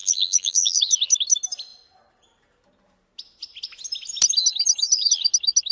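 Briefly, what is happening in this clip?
European goldfinch singing: long phrases of fast, high trills and chirps, broken by short pauses.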